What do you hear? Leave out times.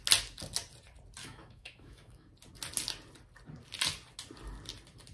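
Lobster tail shells cracking and crackling as they are pulled apart by hand: an irregular run of sharp clicks, bunched in two spells.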